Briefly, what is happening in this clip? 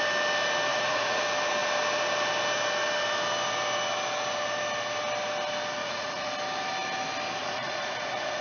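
Karstens universal cylindrical grinder running.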